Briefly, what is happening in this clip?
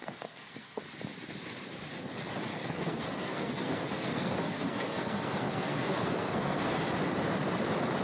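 Wind rushing over the microphone mixed with the hiss of sliding fast over packed snow on a downhill snowboard run.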